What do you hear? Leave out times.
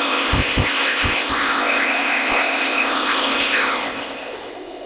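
Generic cordless blower, a knock-off of the Makita 18V blower, switched on and running at a steady speed with a constant whine over the rush of air, as it blasts dust out of plastic tool casings.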